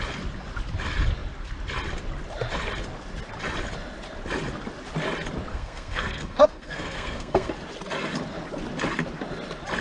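Two-person racing canoe paddled at race pace: a stroke about every three-quarters of a second, each a whoosh of paddle through the water, over a steady wash of water noise. A brief high-pitched sound cuts in about six seconds in.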